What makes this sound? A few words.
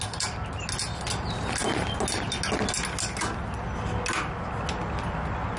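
coop latch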